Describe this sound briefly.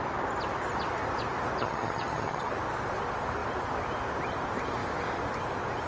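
Steady outdoor background noise with faint, short, high bird chips scattered throughout.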